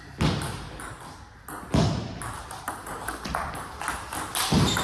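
Table tennis rally: the celluloid ball clicking sharply off the rackets and the table, each hit echoing in a large hall. The clicks start about half a second in and come at an irregular pace, some loud and close, others fainter.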